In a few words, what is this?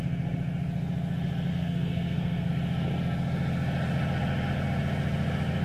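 ship engine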